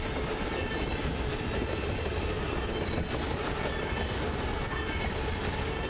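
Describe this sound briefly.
Loaded crude-oil tank cars of a freight train rolling steadily past on their steel wheels and rails, with a continuous rumble and clatter.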